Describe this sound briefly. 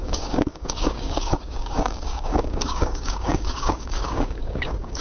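Close-up crunching and biting of mouthfuls of crumbly ice, with a metal spoon scraping in a metal pot. A dense run of sharp crunches goes on throughout over a steady low rumble.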